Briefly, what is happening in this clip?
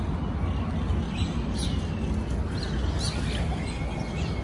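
Small birds chirping and calling on and off.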